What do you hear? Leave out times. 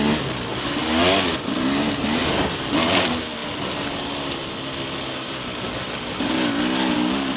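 KTM enduro dirt bike engine revving up and down in repeated throttle blips as the bike creeps over rocky ground at walking pace.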